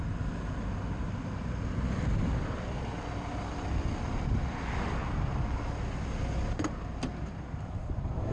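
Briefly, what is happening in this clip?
Road traffic passing over a steady low engine rumble.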